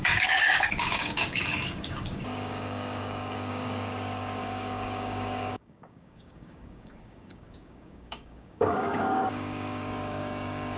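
A glass with ice cubes clinking as it is handled, then a fully automatic espresso machine running with a steady hum as it dispenses coffee. The hum stops about five and a half seconds in, starts again about three seconds later with a brief louder surge, and cuts off shortly before the end.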